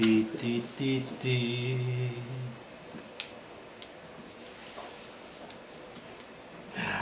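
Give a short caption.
Wet clay being centred and coned up by hand on a spinning potter's wheel: irregular squelches, slaps and splashes of water-slicked hands working the clay.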